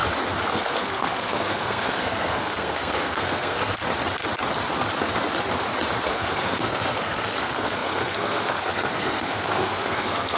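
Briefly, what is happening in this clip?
Steady rain, a constant even hiss, with a few sharp clicks scattered through it.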